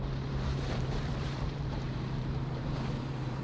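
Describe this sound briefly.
Wind buffeting the microphone over rough water with boat noise.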